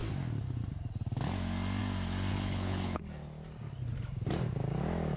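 KTM enduro dirt bike's single-cylinder engine running at low revs while ridden slowly. The throttle is held open for nearly two seconds from about a second in, then shut suddenly, and there is one more short rev about four and a half seconds in.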